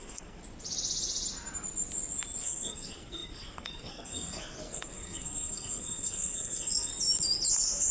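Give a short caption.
Small songbirds singing: many short high chirps and trills with a few buzzy notes.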